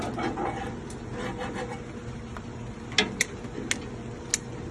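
Four sharp clicks in the second half, spread over about a second and a half, from a long-stem lighter being sparked at a propane grill burner, over the steady hiss of gas burners already burning.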